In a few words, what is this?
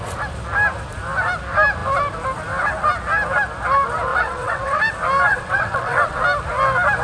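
goose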